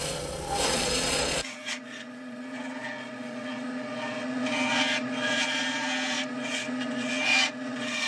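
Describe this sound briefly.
A turning tool cutting a spinning epoxy-and-wood duck call blank on a wood lathe: a loud scraping, rasping cut that swells and fades as the tool is pushed in and eased off, over the steady hum of the lathe.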